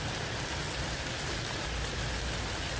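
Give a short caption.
Steady rain falling under a tree onto wet ground and a puddle, with separate drops ticking here and there through the even hiss.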